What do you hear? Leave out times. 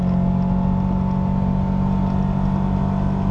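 A vehicle engine running while driving, over a constant wash of wind and road noise.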